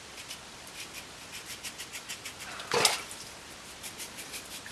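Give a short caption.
Vintage Gillette double-edge safety razor scraping stubble through shaving lather on a cross-grain pass.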